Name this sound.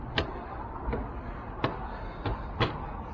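plastic parts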